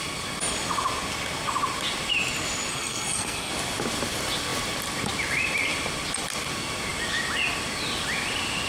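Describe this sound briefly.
Forest birds calling, with several high, quickly falling whistles and scattered chirps over a steady outdoor background, plus a few sharp clicks.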